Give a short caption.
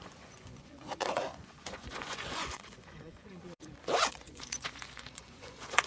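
Zipper on a tall leather riding boot being worked in several short, quick pulls.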